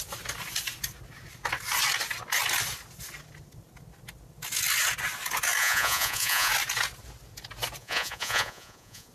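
Scissors cutting through a magazine page, in several separate bursts of snipping and paper rustle, the longest and loudest about four and a half to six and a half seconds in.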